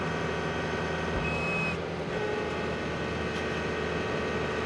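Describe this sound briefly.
Tractor engine running steadily while powering the levee builder's hydraulic plunger.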